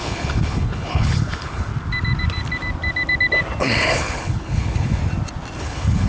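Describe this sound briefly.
Metal-detecting pinpointer beeping with a high, rapid pulsed tone as it is held over a target in a dig hole: first in short stutters.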